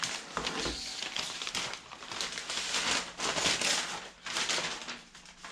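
Packaging being handled and pulled off a hydrofoil mast: irregular rustling and crinkling, with a few sharper crackles.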